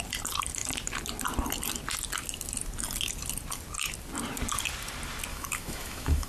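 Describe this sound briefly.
Close-miked chewing and biting of fried rice cakes.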